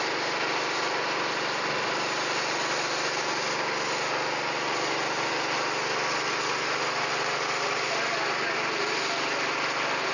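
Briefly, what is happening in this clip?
Small engine running steadily, driving the pump that feeds the spray hose.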